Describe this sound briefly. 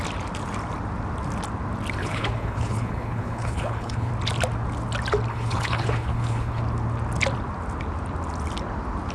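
River water lapping against the shore in small, irregular splashes over a steady wash. Underneath, a low rumble from traffic passing over a bridge comes and goes.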